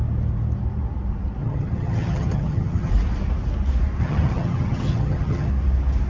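Car cabin noise while driving: a steady low engine and road rumble heard from inside the vehicle.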